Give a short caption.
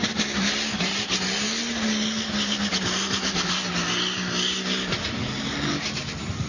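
Turbo-diesel Cummins 6BT inline-six in a rat rod held at high revs through a burnout, the engine note rising and falling again and again, with the rear tyres spinning and screeching on the pavement.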